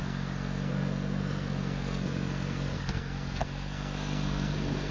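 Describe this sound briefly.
Honda CBR600RR inline-four motorcycle engine running steadily at low revs.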